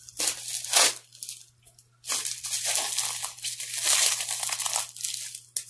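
Packaging being unwrapped by hand: crinkling and tearing, with a sharp snap just over half a second in, a short pause, then steady crinkling and rustling.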